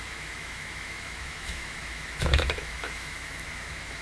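Steady low hum and hiss from a desk microphone, with a brief cluster of knocks about two and a half seconds in as a plastic tumbler is picked up right next to the mic.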